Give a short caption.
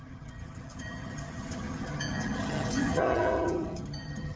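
Diesel locomotive air horn sounding the grade-crossing warning as the train approaches: a long blast, a short one, another long one and a final short one, over the low rumble of the engine.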